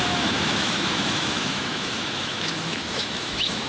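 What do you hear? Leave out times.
Rainy outdoor ambience.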